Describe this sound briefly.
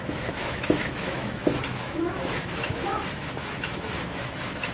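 Cloth duster wiping a whiteboard: faint, repeated rubbing strokes of cloth on the board, with a few light taps.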